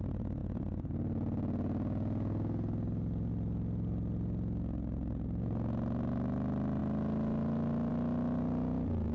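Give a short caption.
Triumph Scrambler 1200 XC's 1200 cc parallel-twin engine, heard from the rider's seat, pulling up through the gears: its pitch rises in repeated sweeps, each cut short by a gear change.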